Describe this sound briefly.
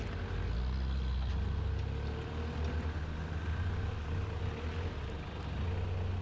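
Toyota Hilux Surf's engine running at low revs as the 4x4 crawls over a rocky track, with scattered knocks and clicks from stones under the tyres.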